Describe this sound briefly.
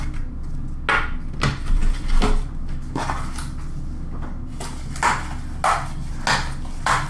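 Trading cards in clear plastic holders and their boxes being handled on a glass counter: a string of about ten short clicks and taps, irregularly spaced, over a faint steady hum.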